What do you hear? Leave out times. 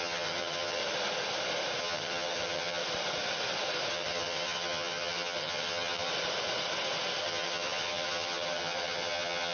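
Tiernay TT10 gas turbine engine running steadily.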